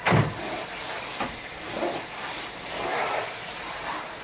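A sharp thump about a third of a second in, then a couple of lighter knocks, over a steady hiss.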